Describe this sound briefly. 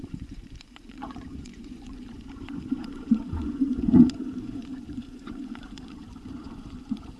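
Muffled underwater noise heard through a submerged camera: water churning and gurgling.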